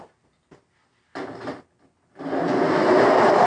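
Die-cast toy monster trucks rolling down a ramp and across the floor toward the camera. A few faint clicks come first, then, about halfway through, a rattling rolling noise that grows louder as the trucks approach.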